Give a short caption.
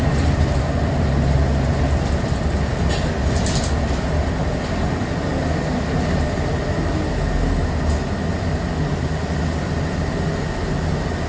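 Scania L94UB bus's rear-mounted five-cylinder diesel and ZF automatic drivetrain running as the bus drives, heard from inside the cabin as a steady low drone with road noise. A few short rattles come from the interior fittings.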